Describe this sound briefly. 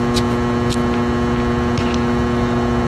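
Steady electrical mains hum, typical of the floodlights over the court.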